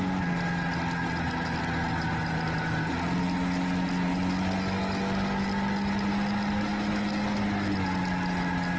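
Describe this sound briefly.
Quad (ATV) engine running at a steady cruise on the road, its note stepping down, up and down again a few times as the throttle changes, with wind rushing past.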